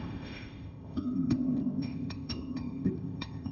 bonifazius, bürknerstr. - kalimba
bonifazius, trödel u. antikes, cafe. klanginventur im laden vorgefundener gegenstände und instrumente. wird fortgesetzt / rummage store, sound inventory, to be continued
17.11.2008 15:00 kalimba mit kürbis, anschliessend gekauft. andrzej (inhaber) spricht mit gästen / kalimba with pumpkin, owner talks to his guests
Berlin, Deutschland, 17 November 2008, 15:00